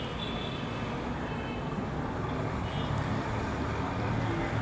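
Steady street traffic noise, with the low hum of engines running under an even roar.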